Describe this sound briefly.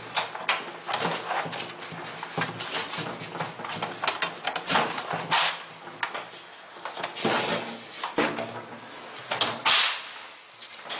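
Irregular knocks, clatters and short sliding scrapes of hard parts being handled, over a low steady hum.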